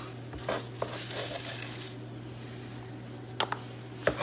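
Diced tomatoes, red onion and bell pepper stirred by hand in a plastic container: faint rustling and squishing, with two sharp clicks near the end. A steady low hum runs underneath.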